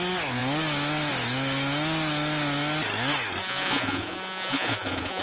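Gas chainsaw with a 32-inch bar cutting through a log, running steadily under load for about three seconds, then its engine speed surging up and down about twice a second.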